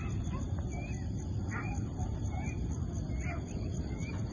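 Open-air field ambience: a low rumble of wind on the microphone under a steady high insect drone, with short bird chirps every second or so.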